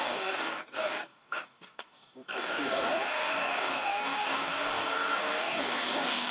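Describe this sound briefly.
A chainsaw cutting through a thick tree branch, its motor whine dipping and shifting in pitch as the chain bites. It stops and restarts several times between bursts of cutting.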